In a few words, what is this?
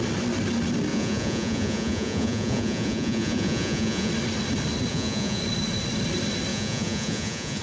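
train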